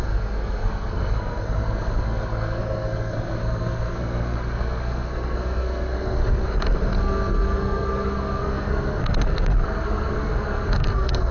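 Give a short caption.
Car engine and road rumble heard from inside a moving car, the engine note slowly rising and falling as it drives.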